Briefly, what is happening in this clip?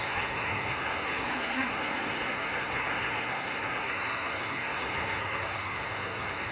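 Steady cab interior noise of a Holmer Terra Variant 600 self-propelled slurry applicator on the move: an even, hissy drone from its engine and drive with a low hum underneath. A few light clicks stand out.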